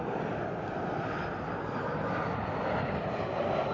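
Jet airliner engines running loud and steady as the plane passes close by, with a faint high whine over the noise.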